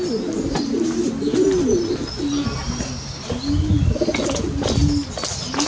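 Pigeons cooing: a run of low, wavering coos that break into separate short coos in the second half, with faint chirps of small birds above.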